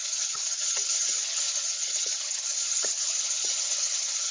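Chopped onion, garlic, ginger and green chillies sizzling in hot ghee in an aluminium saucepan: a steady, loud hiss, the tadka frying. A wooden spoon stirring them knocks and scrapes against the pan every second or so.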